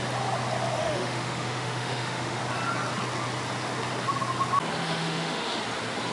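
Steady outdoor background noise with a low hum and a few faint short chirps; the hum shifts to a higher pitch about four and a half seconds in.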